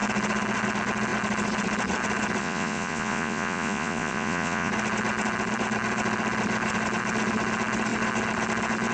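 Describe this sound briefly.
Scooter engine running at a steady pitch while riding, with a constant hiss over it.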